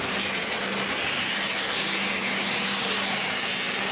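Model train running along the layout's track: a steady whirring hiss with a low, even hum underneath.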